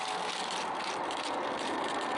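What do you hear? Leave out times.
US Air Force E-4B on landing approach.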